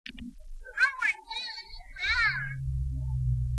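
Short, high-pitched, meow-like vocal sounds from a person, two of them gliding up and down in pitch. In the second half a low steady hum sets in and runs past the end.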